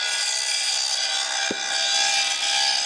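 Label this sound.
angle grinder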